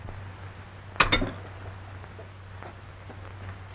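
A short double clink about a second in: a small hard object, glass or metal, is set down or tapped on a desktop. A steady low hum from the old soundtrack runs underneath.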